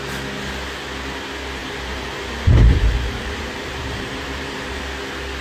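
Steady low hum of room ventilation, with one loud, low thump about two and a half seconds in.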